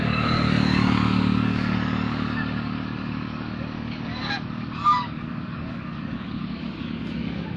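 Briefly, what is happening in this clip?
Domestic Chinese geese honking in short, scattered calls.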